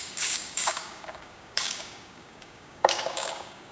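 Small ratchet wrench clicking in short bursts, several in quick succession and then a few more spaced out with one sharp click about three seconds in, as 10 mm bolts are run down on a thin plastic timing-belt cover.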